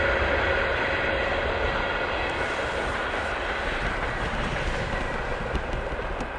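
A freight train's wheels on the rails dying away into the distance as the container train recedes: a low rumble with faint ringing tones, steadily fading.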